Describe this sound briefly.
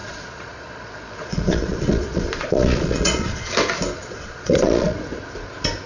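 Hands working dough in a stainless steel mixing bowl and handling a paper flour bag: irregular scraping, rustling and clattering against the metal bowl, with a few low thuds. Several separate sharp knocks follow.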